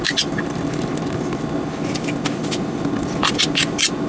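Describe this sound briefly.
Spoon scraping and tapping as thick muffin batter is portioned into a silicone muffin mould: faint scattered clicks and scrapes, a few clusters over a low steady background hum.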